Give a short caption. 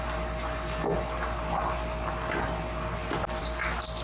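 A spatula stirring a pot of simmering soup.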